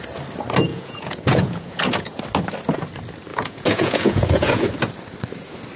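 A Volkswagen T4 van's driver's door being opened: two short squeaks as it opens, then a series of knocks and clunks. A rustle follows as someone climbs onto the seat. The engine is not running.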